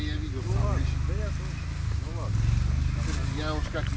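Several people talking indistinctly, over a steady low rumble.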